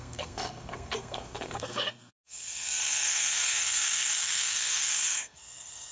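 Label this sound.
monitor lizard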